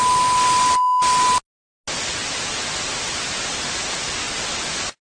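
TV colour-bar test tone: a steady high beep over hiss that cuts off about one and a half seconds in. After a short silence comes analogue TV static, an even hiss lasting about three seconds, which stops abruptly.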